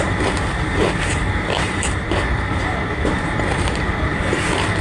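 Close-miked chewing of crunchy banslochan (tabasheer, bamboo silica) with the mouth closed: scattered faint crunches and clicks, with two sharper cracks about two seconds in.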